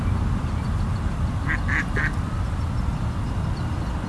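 Three short, quack-like bird calls in quick succession about halfway through, over a steady low rumble.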